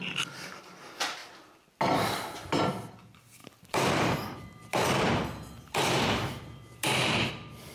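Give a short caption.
Hammer blows on a welded joint of anodized aluminium extrusion profiles clamped in a vise: a few light taps.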